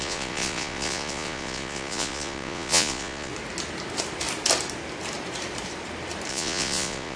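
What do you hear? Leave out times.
Clear plastic pouch being handled and opened by hand.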